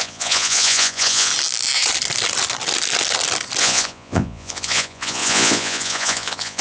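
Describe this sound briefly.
Foil wrappers of 2024 Topps Series 2 baseball card packs crinkling and tearing as the packs are ripped open and handled, in irregular spells with short pauses.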